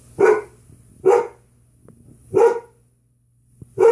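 Dog barking four times, single deep barks about a second apart.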